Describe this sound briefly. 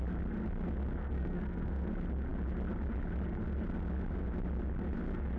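Loud, steady rumble of wind buffeting the microphone of a camera on a moving bicycle, with road noise beneath it and no breaks.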